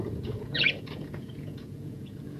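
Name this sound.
budgerigar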